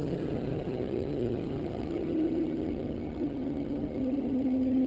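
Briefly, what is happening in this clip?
Go-kart on a smooth concrete track, its motor droning with a pitch that wavers up and down through the corners over a rough rumble from the kart. Past the two-thirds mark the pitch falls steadily and the rumble drops away as the kart slows.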